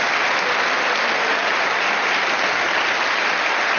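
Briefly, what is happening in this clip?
Audience applauding, steady and loud.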